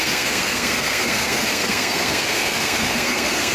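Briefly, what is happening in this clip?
Steady rush of running water, falling and flowing close to the trail.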